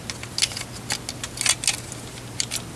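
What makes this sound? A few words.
CD mechanism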